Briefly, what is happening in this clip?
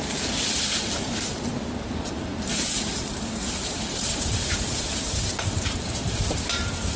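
Dry palm fronds and leaves rustling and crackling in bursts as they are knocked and pulled down with a long pole.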